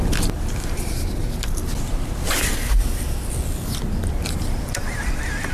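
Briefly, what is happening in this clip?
A fishing reel cranking in line after a cast.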